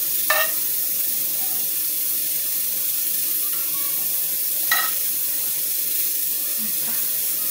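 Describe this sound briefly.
A spoon tapping and scraping a few times while spooning thick kefta-and-tomato sauce onto slices of toast in a baking tray, over a steady hiss.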